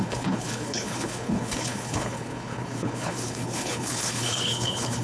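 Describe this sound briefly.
Kitchen handling noises while a sea bream fillet is wiped and moved: paper towels and newspaper rustling, with scattered knocks and clinks from a knife, cutting board and dishes.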